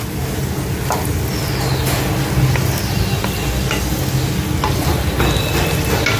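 Sliced onions frying in oil in a large metal pot, stirred with a spoon that scrapes and clicks against the pan several times, over a steady low hum.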